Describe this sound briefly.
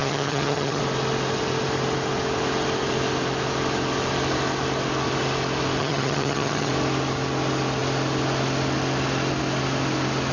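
Combine harvester running steadily while harvesting soybeans.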